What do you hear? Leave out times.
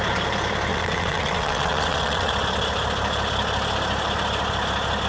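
Caterpillar C-15 inline-six diesel of a 2006 Peterbilt 379 truck tractor idling steadily, slowly getting a little quieter.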